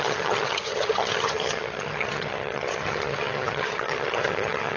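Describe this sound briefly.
Shallow seawater splashing and sloshing as a dog paws and noses at a stick on the sandy bottom.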